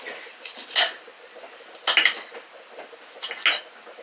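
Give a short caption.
Kitchen knife clicking against a ceramic plate while chopping a hot pepper.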